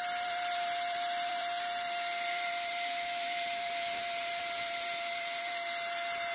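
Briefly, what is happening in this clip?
50 mm electric ducted fan in a 3D-printed fuselage section, spooling up on a thrust test stand.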